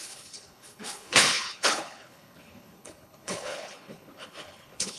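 Insulated electrical wires being pulled through PVC conduit by gloved hands: a few brief swishes and rustles, the loudest about one and a half seconds in, and a sharp click near the end.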